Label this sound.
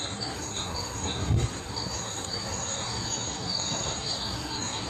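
birds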